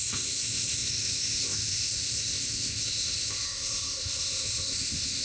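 Steady hissing noise with a low rumble underneath and a faint click about half a second in.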